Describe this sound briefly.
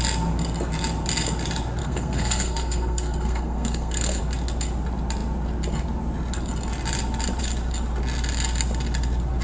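Mousetrap car with paper-plate drive wheels rolling across a tile floor: a busy, irregular clicking and rattling from its axles and wheels, over a steady low hum.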